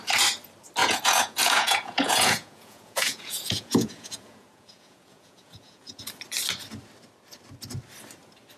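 A bone folder rubbed over cardstock in a series of short, quick scraping strokes, burnishing the paper down. The strokes come in a busy run at the start, another group a few seconds in, then fainter and more scattered after a short pause.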